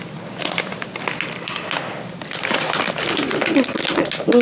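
A foil blind-bag packet being crinkled and pulled open by hand: irregular sharp crackles of the wrapper.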